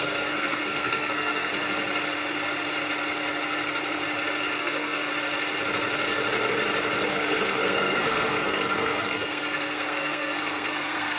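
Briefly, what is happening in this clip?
Milling machine running.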